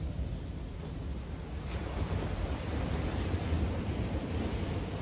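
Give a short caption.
Sea surf breaking and washing against the jetty's rock boulders, with wind buffeting the microphone in a low rumble.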